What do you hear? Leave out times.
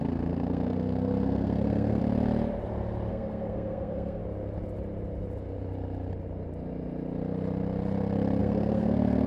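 2023 Honda CRF1100L Africa Twin DCT's 1084 cc parallel-twin engine and exhaust, heard from the rider's seat under hard acceleration.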